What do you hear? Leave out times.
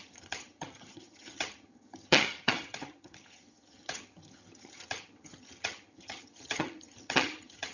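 Bare hands kneading and squeezing raw minced beef stuffing in a glass bowl: irregular short squishing and crackling noises, some louder than others.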